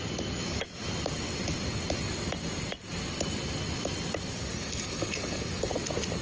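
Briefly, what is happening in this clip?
A hand-held stone pounding and grinding chillies and spices into a paste on a flat rock.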